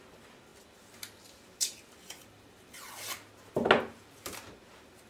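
Hands handling craft materials on a tabletop: a few light clicks and taps, a short rubbing scrape about two and a half seconds in, then a louder knock about three and a half seconds in.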